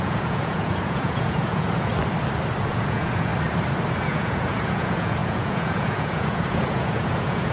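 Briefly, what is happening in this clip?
Outdoor bush ambience.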